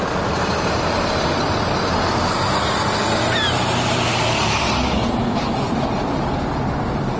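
A school bus driving past close by, its engine running, loudest about four to five seconds in, amid the noise of passing car traffic.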